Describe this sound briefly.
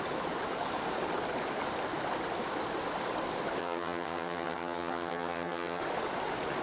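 Small, clear rocky creek running shallow over cobbles and boulders: a steady rush of moving water.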